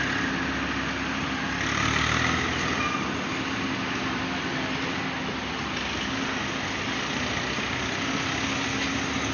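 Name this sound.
excavator engine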